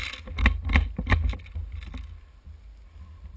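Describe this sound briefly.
Airsoft guns firing in rapid automatic bursts.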